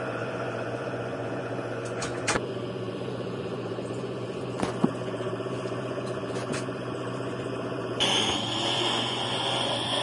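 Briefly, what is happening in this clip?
Recorded sound of a Nissan GT-R's twin-turbo V6 idling steadily, with a few sharp clicks.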